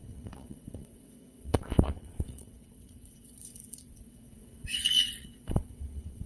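Scattered knocks and thumps over a steady low hum, loudest about one and a half seconds in, with a brief high hiss about four and a half seconds in.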